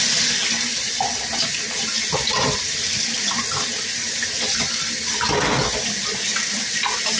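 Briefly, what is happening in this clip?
Kitchen tap running into a stainless steel sink for hand-washing.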